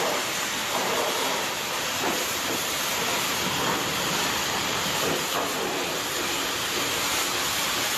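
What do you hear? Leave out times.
Pressure-washer jet spraying water against a truck's wheel and underbody to blast off thick mud: a loud, steady rushing hiss.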